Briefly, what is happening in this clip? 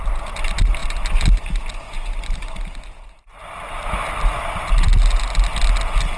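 Mountain bike descending a dirt trail.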